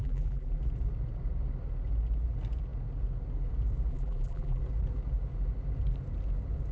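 Car cabin noise while driving at road speed: a steady low rumble of engine and tyres on a concrete highway, heard from inside the car.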